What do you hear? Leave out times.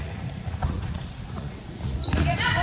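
A youth basketball game in a gym: a basketball bouncing on the hardwood floor amid voices calling out.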